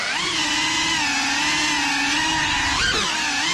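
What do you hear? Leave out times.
Brushless motors and ducted propellers of a GEPRC 35 cinewhoop FPV drone whining steadily in flight, heard through the on-board GoPro 9, the pitch wavering up and down with throttle.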